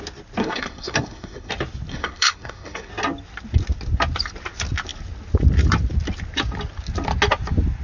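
Scattered clicks, knocks and rustling of gloved hands working among wiring and plastic engine covers in a car's engine bay. A low rumble joins about five and a half seconds in.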